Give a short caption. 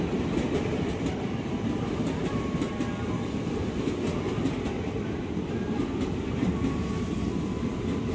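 JR 205 series electric multiple-unit commuter train running past at speed: a steady, loud rumble of the passing cars, with wheels clicking over the rail joints.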